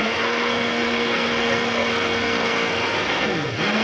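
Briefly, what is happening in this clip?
Personal bullet-style blender running as its cup is pressed down on the motor base, blending a protein smoothie.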